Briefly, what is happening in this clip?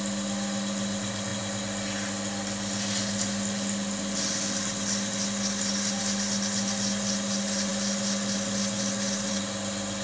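Electric motor of a bench oil friction tester running with a steady hum while the oil is wiped off its spinning test shaft.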